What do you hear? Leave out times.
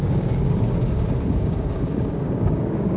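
Car wash tunnel heard from inside the car's cabin: a steady low rumble of water spray and wash equipment working over the car.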